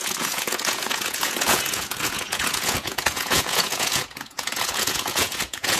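A plastic bag of model-kit parts crinkling and rustling as it is handled, with a brief lull about four seconds in.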